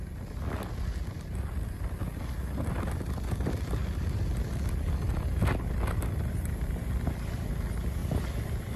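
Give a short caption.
Motorcycle ride: the bike's engine and a heavy, steady low rumble of wind and road noise, with scattered bumps and gusts.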